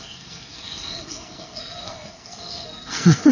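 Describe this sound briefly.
Aviary birds chirping and calling, with many short high chirps and repeated short lower calls throughout.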